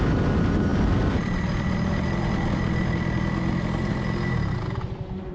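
A large vehicle engine running loudly and steadily, easing off a little near the end.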